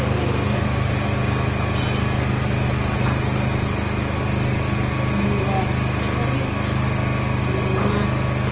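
A steady low mechanical drone, like a small engine running, with faint voices and a few light clicks over it.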